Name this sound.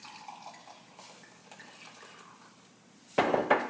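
pouring liquid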